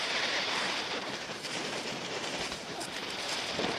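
Strong wind of about 20 to 25 mph blowing steadily across the camera microphone, a loud, even rush.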